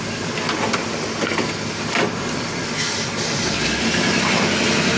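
The factory 350 V8 of a 1972 Chevrolet C10 pickup running while the truck is driven, heard from inside the cab. A single sharp click comes about two seconds in, and the engine grows a little louder in the second half.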